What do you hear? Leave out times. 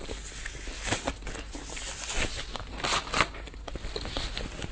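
Thin disposable plastic gloves crinkling and crackling as they are pulled off and scrunched into a ball.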